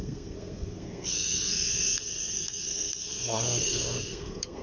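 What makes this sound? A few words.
test cylinder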